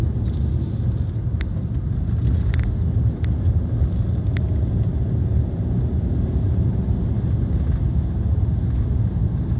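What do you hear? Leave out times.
In-cabin driving noise of a 2003 BMW 318i (E46) four-cylinder under way: a steady low rumble of engine and tyres on the road, with a few faint scattered clicks.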